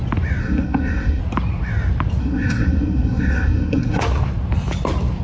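Tennis ball bounced repeatedly on a hard court before a serve, then struck hard by the racket on the serve about three and a half seconds in, with a second racket hit just under a second later. Crows caw several times in the background between the bounces.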